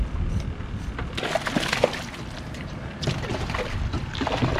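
Water splashing and sloshing around a small aluminium boat in two bursts, a hooked fish being played at the side.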